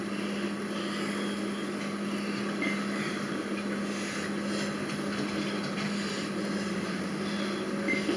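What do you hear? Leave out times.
Exercise bike being pedaled steadily: a constant whirring hum with a few faint clicks.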